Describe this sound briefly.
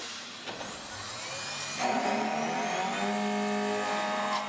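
GH-Tec Challenge 2000 CNC wood copying lathe running, its cutters cutting into a turning wooden blank with a steady hissing cut noise.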